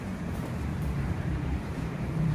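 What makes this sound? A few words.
rain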